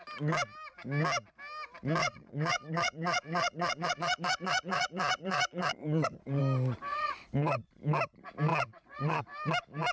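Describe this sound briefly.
Canada goose honking and clucking.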